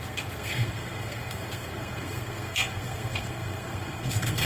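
Hands handling a cut piece of self-adhesive foam wall panel, making a few short clicks, with one sharp snap-like click about halfway through, over a steady low hum.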